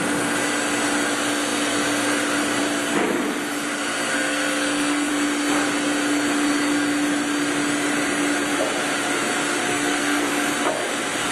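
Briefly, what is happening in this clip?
Stephan Microcut MCH 20 emulsifying mill running steadily under load as it cuts meat into hot dog emulsion with its 19-tooth rotor and 0.9 mm cutting ring.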